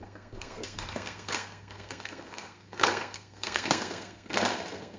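Gift-wrapping paper rustling and crinkling in irregular bursts as it is handled and folded around a present.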